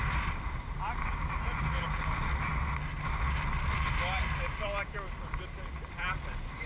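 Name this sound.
wind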